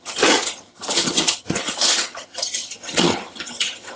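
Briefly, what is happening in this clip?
Packaging being crinkled, crushed and pulled at by hand in an attempt to tear it open without a tool, in irregular rustling bursts.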